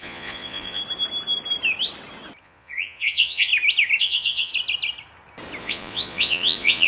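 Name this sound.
songbird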